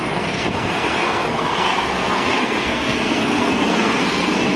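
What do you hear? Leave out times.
Jet engines of an Airbus A320-family airliner at takeoff power, running steadily as it rolls down the runway and climbs out.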